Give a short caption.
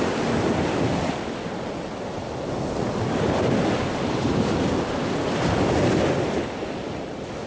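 Ocean surf breaking on a sandy beach.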